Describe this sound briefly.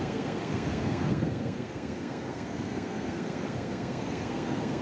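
Sea surf washing in on a beach, a steady rush of waves, with wind on the microphone.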